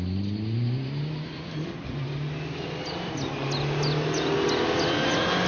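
Mitsubishi Lancer Evolution rally cars' turbocharged four-cylinder engines at full throttle: one accelerates away with its revs climbing and dropping through upshifts, then a second car approaches, growing steadily louder toward the end.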